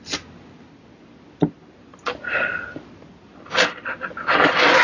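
Handling sounds of a disposable lighter and a fabric wallet: a few short sharp clicks and a longer stretch of rustling near the end.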